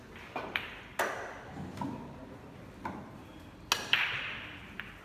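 Pool break: the cue tip smacks the cue ball and it crashes into the rack about three and a half seconds in, the balls clacking apart with a short ringing clatter, then a single ball click a second later. Before it there are a few sharper, separate clicks and knocks.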